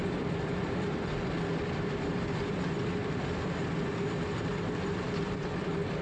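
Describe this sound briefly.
Caterpillar 140M3 motor grader on the move over an icy road: a constant loud rumble of its engine and running gear with a rattling clatter over it and a steady low hum.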